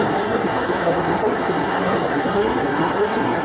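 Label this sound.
pistol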